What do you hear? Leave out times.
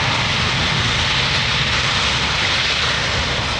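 C-17 Globemaster III's four Pratt & Whitney F117 turbofan engines running loud and steady as the airlifter rolls on the runway.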